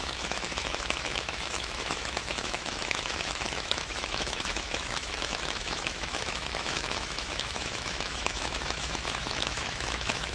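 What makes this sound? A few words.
rain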